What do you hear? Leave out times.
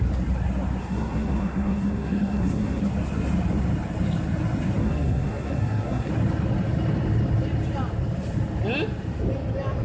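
Minibus engine and road rumble heard from inside the passenger cabin as the van drives.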